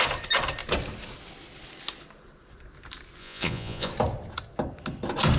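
Scattered light clicks and knocks, then a few heavier thunks near the end, from handling screws and a cordless drill at a gas furnace between drill runs.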